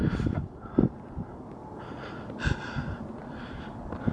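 A person breathing close to the microphone, two audible breaths, over a low rumble of wind on the microphone with a few soft handling bumps.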